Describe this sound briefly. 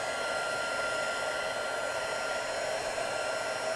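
Stampin' Up! embossing heat tool running, a steady blowing with a high fan whine, as it melts embossing powder on card stock.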